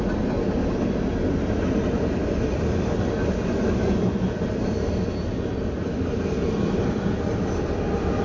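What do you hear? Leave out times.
Freight cars of a CSX train rolling past: a steady rumble and clatter of steel wheels on rail.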